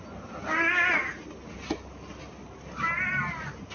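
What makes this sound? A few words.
cat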